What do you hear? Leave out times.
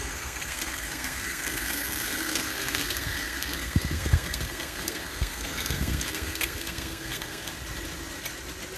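Electric model train running on its track: a steady motor whirr with wheels clicking and knocking irregularly over the rail joints.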